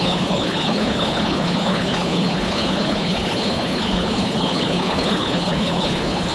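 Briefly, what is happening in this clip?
Hundreds of newly hatched chicks peeping all at once in a dense, steady chorus of high chirps, over a steady low hum.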